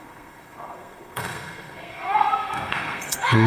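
A volleyball served with a sharp hand-on-ball slap about a second in, echoing in the gym. Near the end there is a second, lighter hit as voices break out shouting.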